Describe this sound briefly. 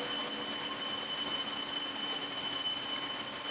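Altar bells rung for the elevation of the chalice at the consecration: three pairs of struck, ringing chimes.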